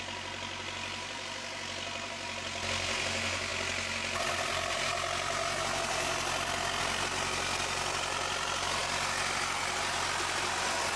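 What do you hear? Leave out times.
Diesel farm tractor engines running steadily under load while big lugged tyres churn and splash through deep mud and water. The sound changes abruptly several times where one clip cuts to the next.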